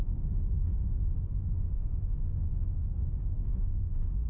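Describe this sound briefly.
Car driving on a gravel road: a steady low rumble of tyres and engine, with occasional faint ticks.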